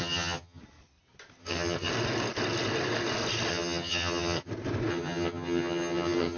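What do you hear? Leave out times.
Turning tools cutting catalpa wood spinning on a wood lathe.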